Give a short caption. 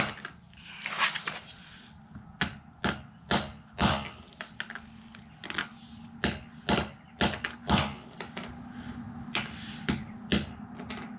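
A claw hammer repeatedly striking a small plastic Bluetooth speaker on a concrete floor.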